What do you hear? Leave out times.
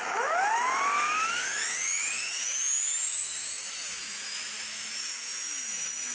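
Elmer Verburg #12 model steam turbine running on live steam.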